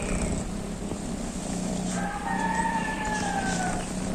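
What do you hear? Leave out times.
Domestic cat purring steadily and softly, with a few faint short high calls here and there.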